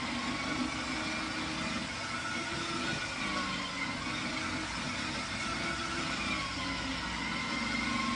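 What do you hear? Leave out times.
Electric food-processor grater running steadily as pieces of labu gourd are pressed through its grating disc.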